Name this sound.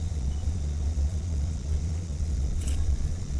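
steam locomotive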